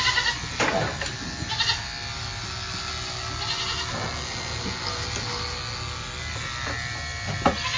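Electric livestock clippers running steadily while shaving a Nigerian dwarf goat's coat, with a goat bleating once near the start.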